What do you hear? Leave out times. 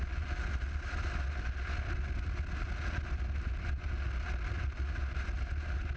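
Motorcycle cruising at steady highway speed: a continuous rumble of wind buffeting the bike-mounted camera, mixed with engine and road noise.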